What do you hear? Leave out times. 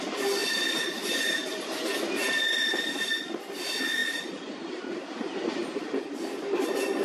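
Train carriage running along the line, heard from an open window: a steady rumble of wheels on rail.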